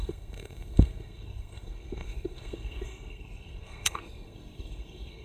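Two low thumps about a second apart near the start, then a sharp click a little past three and a half seconds in, over a quiet outdoor background. These are the sounds of someone shifting and stepping while holding the camera.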